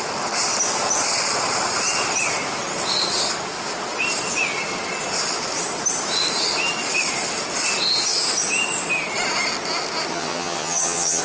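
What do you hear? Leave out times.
Forest ambience.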